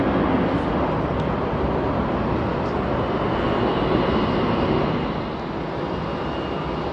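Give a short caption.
Jet airliner engine noise with no voices. A Boeing 737 lifting off at takeoff thrust gives a loud, steady jet noise.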